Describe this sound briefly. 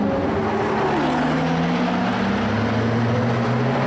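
Supercar engines on a racetrack, one car after another: the revs climb and drop back sharply with each upshift.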